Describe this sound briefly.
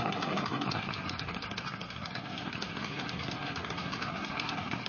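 Single-cylinder diesel engine running steadily, driving a tube-well pump by a flat belt.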